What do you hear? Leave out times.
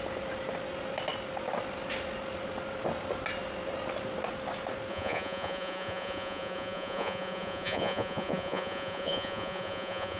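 Metal parts of a Kubota B1502 front axle (cast-iron housings, gears, bearings) being handled and set down on the bench, giving irregular clinks and knocks.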